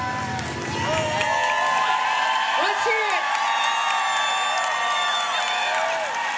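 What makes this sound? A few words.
chainsaw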